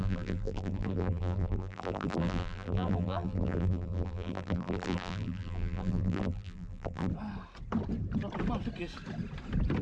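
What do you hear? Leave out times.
Wind buffeting the microphone and choppy sea water slapping against the hull of a small open boat, with frequent irregular knocks.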